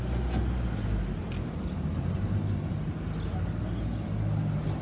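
A motor vehicle's engine running steadily at low revs, a low hum, with a few faint clicks over it.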